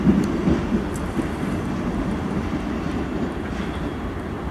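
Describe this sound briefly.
SA109 diesel railbus pulling away over the station tracks. Its engine and wheels make a low rumble that slowly fades as it recedes.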